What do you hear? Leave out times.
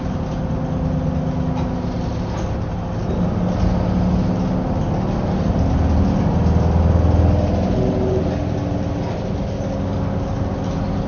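Isuzu Erga city bus driving, heard inside the passenger cabin.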